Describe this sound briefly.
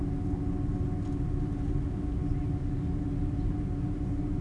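Airbus A330 engines at low thrust heard from inside the cabin during taxi: a steady low rumble with a constant hum over it.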